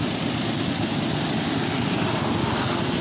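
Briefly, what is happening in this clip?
Steady low drone of a distant engine, slowly fading.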